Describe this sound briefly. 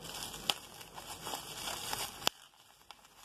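Plastic bubble wrap crinkling and rustling as it is unwrapped by hand.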